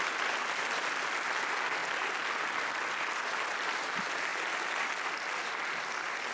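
Audience applauding steadily, the clapping fading out near the end.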